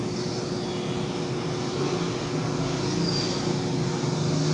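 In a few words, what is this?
ambient noise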